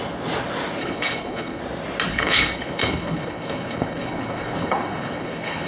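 Handling noise: a few light metallic clicks and knocks as a tangential knife head is unfastened and lifted off a CNC router's carriage, with the sharpest clicks a little after the middle.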